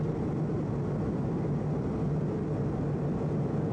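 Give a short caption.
Steady in-flight cabin noise of an Airbus A320 airliner: the even drone of the engines and the rush of air past the fuselage, with a constant low hum underneath.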